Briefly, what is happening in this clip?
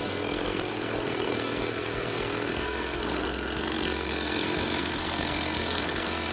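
Two-stroke chainsaw running on its newly fitted bar and chain for a test run.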